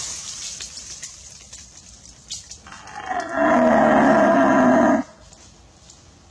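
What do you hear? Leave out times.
A red deer's rutting roar (berrea).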